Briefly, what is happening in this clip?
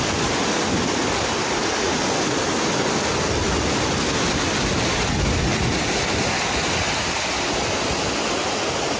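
Rainwater runoff rushing steadily down a rocky mountain trail, with an uneven low rumble underneath.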